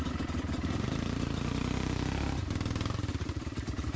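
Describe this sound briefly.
Enduro dirt bike engine running steadily under load on a rough trail.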